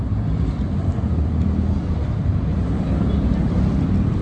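Steady low engine rumble, even in level throughout.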